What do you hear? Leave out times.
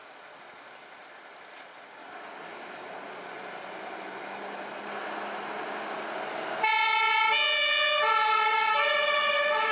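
Dutch fire engine (tankautospuit) pulling out on an emergency call: its engine grows louder as it comes out.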